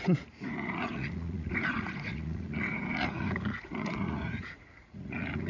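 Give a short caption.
Dogs growling in repeated bouts while tugging on a stick between them in a tug-of-war game.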